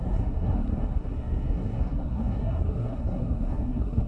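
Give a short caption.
Airflow buffeting a hand-held camera's microphone in paraglider flight: a loud, steady low rumble of wind noise.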